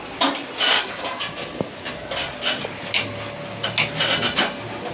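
Irregular short rustling and scraping noises, about a dozen, with a few sharp clicks among them.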